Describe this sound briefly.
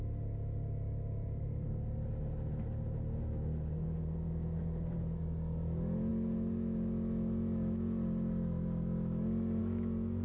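Engine of a snow-clearing machine running steadily under load while moving snow.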